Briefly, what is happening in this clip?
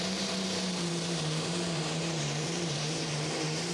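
Pulling tractors' diesel engines running flat out while dragging a weight-transfer sled.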